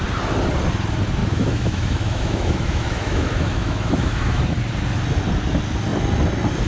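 Motorcycle engine running steadily while riding in city traffic, a constant low rumble mixed with wind and road noise on the microphone.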